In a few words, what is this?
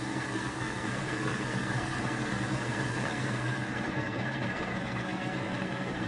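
hum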